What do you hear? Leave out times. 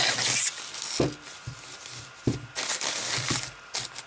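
Crinkling and rustling of the white protective wrapping sheet as a camera body is lifted out of its cardboard box and unwrapped, with sharp crackles throughout.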